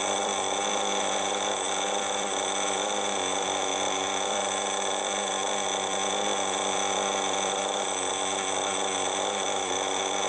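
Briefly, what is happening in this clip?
Veco .21 two-stroke glow-fuel engine of a radio-controlled buggy idling steadily, its pitch wavering slightly.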